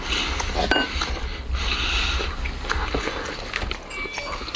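Close-up eating sounds: tearing meat off a braised, roasted ostrich leg and chewing it, with lip-smacking and many short wet clicks.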